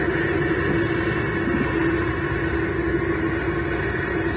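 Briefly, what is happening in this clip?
Steady low rumble and hum, like distant road traffic.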